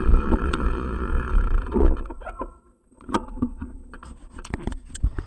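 Bicycle rolling with wind on the microphone: a loud low rumble that dies away about two and a half seconds in as the bike comes to a stop, followed by scattered clicks, knocks and scrapes of handling.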